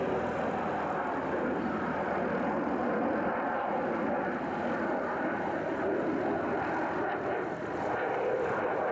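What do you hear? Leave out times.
Loud, steady jet-engine roar from a Belgian Air Force F-16 manoeuvring in flight, its single Pratt & Whitney F100 turbofan easing slightly a couple of times before building again.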